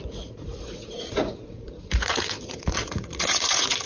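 Foil wrapper of a Topps Chrome trading-card pack crinkling and tearing as it is opened by hand, starting about halfway in after a near-quiet start.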